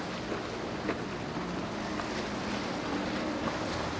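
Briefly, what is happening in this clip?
Waves washing against a rock jetty and around a kayak, with wind on the microphone and a low steady drone of boat engines underneath.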